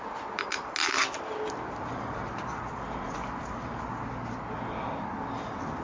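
Two light clicks followed by a brief, sharp metallic clatter about a second in, from the rocker shaft assembly being handled on a pushrod V8's cylinder head; the rest is low, steady workshop room tone.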